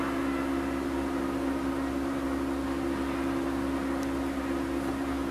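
Steady mechanical hum with a low droning tone, unchanging throughout, and a faint tick about three and a half seconds in.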